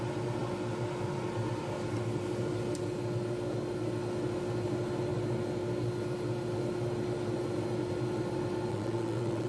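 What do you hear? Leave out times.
Lathe running steadily with a constant hum while an abrasive pad is pressed against the spinning poured-resin blank to sand it.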